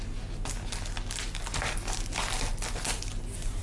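A padded plastic mailer crinkling as it is cut open with scissors, a string of short, irregular crackles and snips.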